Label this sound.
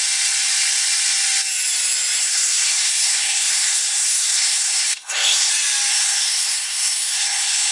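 table saw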